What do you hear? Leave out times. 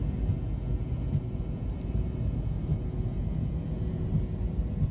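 Cabin noise inside a McDonnell Douglas MD-88 rolling on the ground: a steady low rumble with a faint, even whine from its rear-mounted Pratt & Whitney JT8D turbofans.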